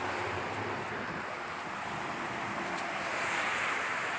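Steady road traffic noise from cars and trucks passing on the road below, a continuous hiss of tyres and engines that swells slightly about three seconds in.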